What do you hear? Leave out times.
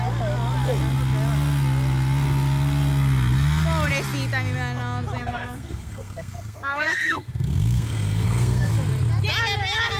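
Small motorcycle engine revving up and down over and over while the bike is bogged in mud, the rear wheel spinning without grip.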